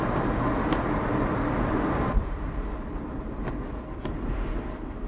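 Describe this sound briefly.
Car driving on a wet highway, heard from inside the cabin: steady tyre and road noise with a hiss from the wet surface.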